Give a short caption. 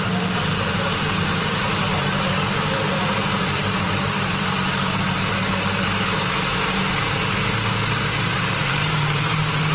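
Small antique farm tractor's engine running hard under load, pulling a weight-transfer sled.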